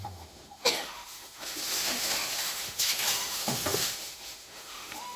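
A cow feeding on napier grass, with rustling and tearing of the grass stalks and a sudden sharp noise about a second in.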